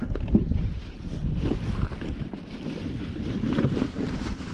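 Wind buffeting the microphone, with scattered rustles.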